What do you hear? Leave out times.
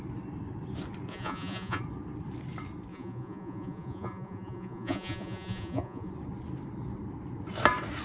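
Food and a utensil in a stainless steel mixing bowl: scattered light clicks and clinks as chopped vegetables go in and the filling is stirred.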